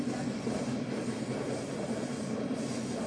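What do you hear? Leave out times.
Berner Oberland-Bahn passenger train running along the line, heard from inside the carriage: a steady rumble with a few sharp clicks from time to time.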